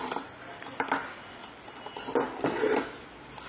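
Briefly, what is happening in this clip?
Small steel fishing hooks and line being handled on a tabletop: a scattering of light metallic clicks and taps.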